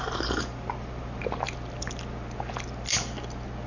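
Sipping and swallowing from a mug, with small wet mouth clicks, then one sharp clack about three seconds in as the mug is set down.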